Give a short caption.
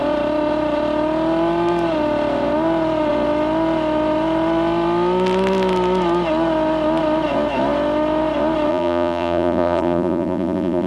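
Chainsaw running under load while plunge-cutting the sides of a mortise in a squared log. Its pitch dips and rises as the bar bites into the wood and is worked along the cut.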